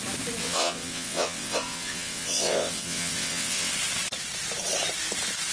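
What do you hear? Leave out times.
Shredded cabbage and flaked fish frying in a metal wok with a steady sizzle, while a metal spatula stirs and scrapes against the pan in repeated short scrapes and clacks.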